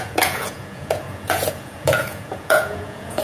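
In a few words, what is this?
kitchen utensils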